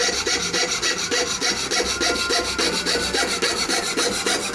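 Hand coping saw with a fine blade sawing a short, straight slot into the edge of a thin wooden board, cutting perpendicular to the board. The strokes are quick and even, about five a second.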